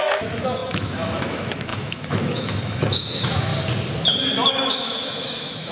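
Basketball game on a hardwood gym court: sneakers squeak in many short, high-pitched chirps, the ball bounces, and players' voices call out in the echoing hall.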